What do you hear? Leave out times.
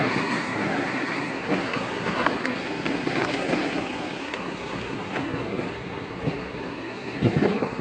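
Road traffic passing on a wet, snowy street.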